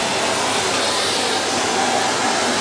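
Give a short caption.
Vacuum cleaner running steadily as its floor nozzle is pushed over the floor.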